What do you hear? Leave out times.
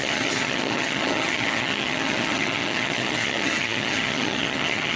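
Automatic packaging machinery running: a continuous mechanical running noise with a steady low hum.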